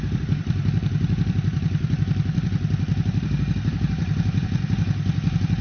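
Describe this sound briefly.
Ducati Hypermotard 950's 937 cc L-twin idling steadily through an SC Project S1 slip-on muffler, with no revving.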